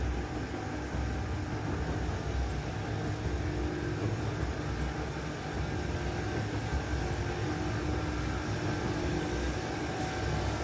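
Rail-grinding truck working along the rail: its grinding stones running on the steel make a steady, dense grinding noise with a few held tones, grinding out corrugation from the rail head.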